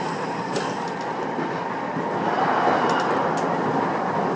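Odakyu 1000 series electric train running at speed, heard from inside the front car: steady wheel-and-track rumble with a few faint clicks from the rails. The noise grows a little louder past the middle as the train runs onto a steel truss bridge.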